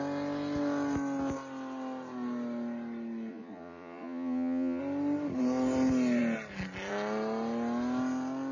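BMW E36 325i's straight-six held at high revs during a donut, its note sagging and climbing again twice as the driver works the throttle while holding the brake to keep an open-diff car sliding. The rear tyres spin and smoke, with a burst of tyre squeal about six seconds in.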